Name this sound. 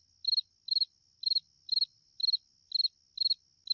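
cricket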